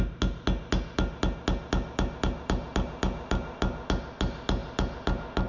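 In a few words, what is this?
hammer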